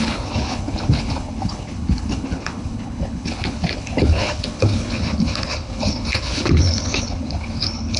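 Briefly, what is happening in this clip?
Labrador retriever nosing and mouthing scraps off paving stones: scattered small clicks and chewing noises.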